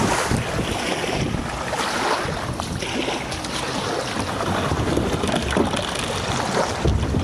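Wind buffeting the microphone of a camera mounted on a kayak, with small waves lapping as the hull is pushed into the shallows; a few brief knocks near the end.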